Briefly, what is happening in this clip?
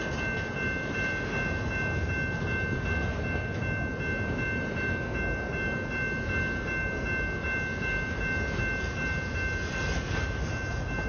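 Intermodal freight train's container well cars rolling past at speed over a road crossing, a steady rolling noise of wheels on rail. A crossing warning bell rings steadily over it.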